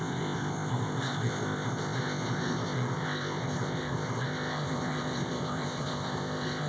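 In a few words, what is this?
lathe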